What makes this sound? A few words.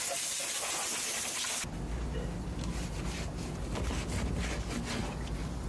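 air hose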